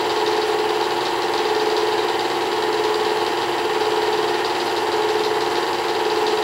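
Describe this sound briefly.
Small-gauge home-movie film projector running: the steady whir and clatter of its motor and film transport.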